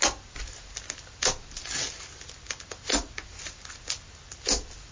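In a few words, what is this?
slime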